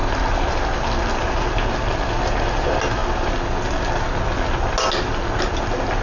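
Moringa leaves cooking in a metal pot of water with onion and tomato, with a steady hiss as the pot heats and steams, while a steel spoon stirs them. The spoon clicks against the pot about three seconds in and again, loudest, about five seconds in.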